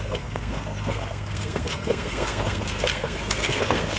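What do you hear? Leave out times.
Wind rumbling on the microphone, with water splashing as a German Shepherd wades through shallow lake water.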